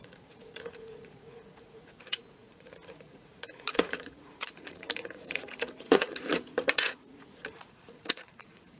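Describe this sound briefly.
Hand tools and small screws clicking, tapping and clinking against a Husqvarna 350 chainsaw as it is taken apart to remove the handle. The taps come irregularly, in several short clusters.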